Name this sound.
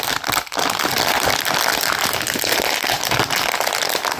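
plastic bag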